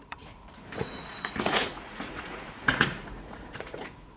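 Heavily amplified quiet recording: over a raised hiss, a short breathy hiss swells and fades about two seconds in, and a sharp click follows about a second later. The breath-like sound was heard on site as a 'Hauchen' or a 'Pfft'; the investigators wondered whether it was someone's spray can.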